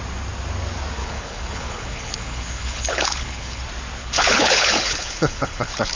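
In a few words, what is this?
water splash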